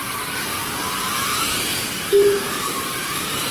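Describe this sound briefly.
Slot cars' small electric motors whining along a track, the pitch rising and falling as the cars speed up and slow for the corners.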